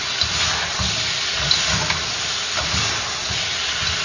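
Vegetables sizzling in an oiled wok while being stirred and tossed, the spatula and spoon scraping and knocking against the pan in repeated strokes. The sound drops out for an instant just before the end.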